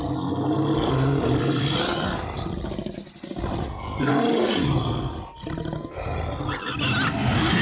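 Deep, rough monster growls and roars, in several long stretches broken by short pauses about three and a half and five and a half seconds in.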